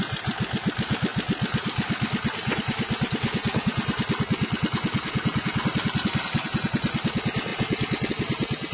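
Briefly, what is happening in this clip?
3 hp Briggs & Stratton single-cylinder engine on a Lil Indian mini bike, running steadily through a straight pipe. In the last moment it is covered by a loud hiss.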